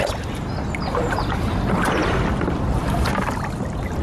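Lake water sloshing and lapping as a common carp shifts about in a landing net held in the shallow margin, with a few soft swishes.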